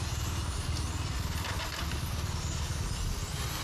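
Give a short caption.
Radio-controlled cars running on an asphalt track. Their motors and tyres make a rushing hiss over a steady low rumble.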